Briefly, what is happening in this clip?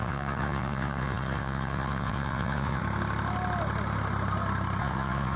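Diesel farm tractor engine running steadily.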